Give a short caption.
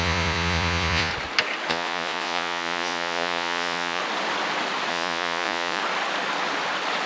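A Honda Africa Twin's parallel-twin engine idling.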